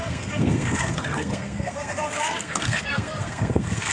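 People's voices talking over a rumble of wind on the microphone and water around a bamboo raft.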